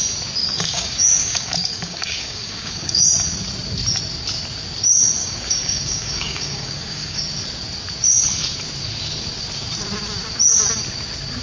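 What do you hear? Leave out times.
Steady high-pitched insect drone.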